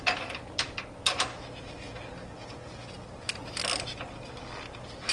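Socket ratchet on a universal joint clicking in a few short, irregular runs as it loosens a 13 mm nut holding the fuel pump on an air-cooled VW Beetle engine.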